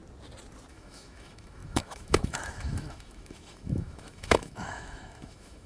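Hatchet chopping firewood: three sharp cracks of the blade biting into the wood, with duller knocks between them.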